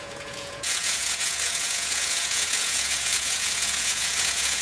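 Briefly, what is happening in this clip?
Flux-core wire welding arc crackling steadily, first with the wire stick-out too long, the crackle quieter with a steady hum under it.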